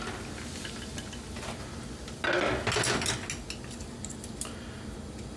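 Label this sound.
chopsticks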